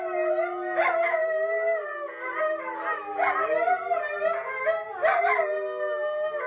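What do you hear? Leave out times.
Puppies howling without a break, long wavering howls at two different pitches overlapping, with a few short sharp yips cutting in.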